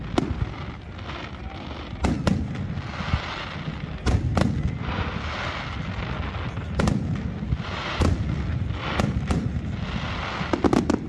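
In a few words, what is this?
fireworks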